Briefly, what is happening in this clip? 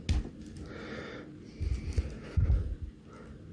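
Hands working a plastic action figure's tight crossed-arms piece: small plastic clicks and creaks.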